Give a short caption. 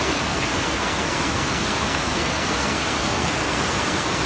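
Steady rush of a waterfall: an even hiss of falling water with no change throughout.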